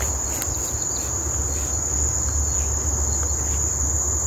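A steady, high-pitched chorus of insects trilling without a break, over a low rumble.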